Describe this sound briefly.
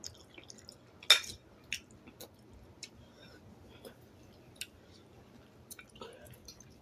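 Person eating: quiet chewing and mouth clicks.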